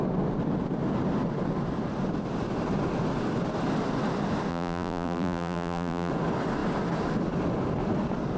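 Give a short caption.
Steady rush of wind over the microphone from riding an electric unicycle at speed: an even, unbroken noise with no distinct tones.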